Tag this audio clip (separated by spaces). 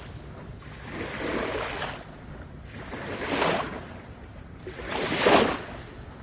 beach breaking-waves coast coastal crashing field-recording ocean relaxing river sea seaside shore sound-of-water splash splashing surf water water-crash Water-sound wave waves